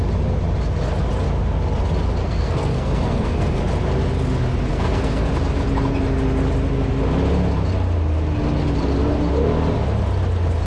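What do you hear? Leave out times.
Side-by-side UTV driving along an off-road trail: a steady, heavy engine rumble whose pitch rises and falls a few times as the throttle changes.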